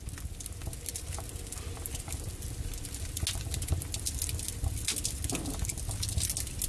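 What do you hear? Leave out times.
Wood fire burning in a fireplace: a steady low rumble of flames with irregular sharp crackles and pops from the burning logs.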